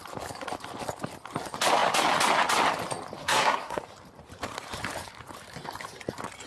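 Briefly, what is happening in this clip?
Rapid footfalls and equipment rattle as a police officer runs, picked up on a body-worn camera.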